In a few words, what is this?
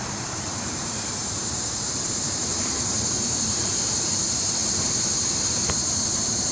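insects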